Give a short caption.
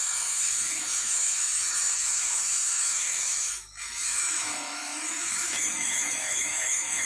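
Small brass oil can held against the spinning wheel of a bench grinder, giving a steady high hissing whir of metal on the wheel over the motor's hum.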